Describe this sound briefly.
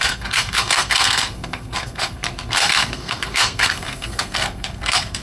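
A plastic 3x3 Rubik's cube being turned rapidly with one hand.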